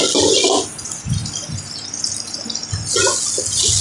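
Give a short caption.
Sliced onions and capsicum sizzling in hot oil in a wok, with a metal ladle scraping and knocking against the pan as they are stirred.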